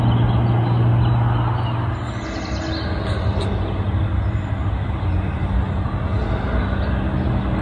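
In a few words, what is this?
diesel engine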